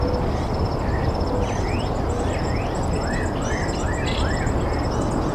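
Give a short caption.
Outdoor ambience of birds chirping in quick repeated clusters, over a steady high insect trill and a low hiss.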